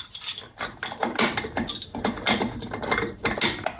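Steel bolt clinking and tapping against a steel bracket and tube as it is pushed through by hand: a string of light, irregular metallic clicks, some with a brief ring, and a sharper clank just before the end.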